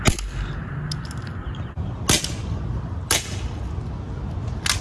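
Four .22LR rifle shots, unevenly spaced: the first, and loudest, about a third of half a second in, two more around one and a half and two and a half seconds in, and the last near the end. Each is a sharp crack with a brief tail.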